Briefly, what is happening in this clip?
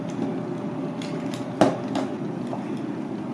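A knife cutting and cracking through a cooked crab's shell on a plastic cutting board.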